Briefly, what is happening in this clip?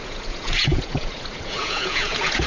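River water sloshing and splashing around a white bass held in the current to revive it.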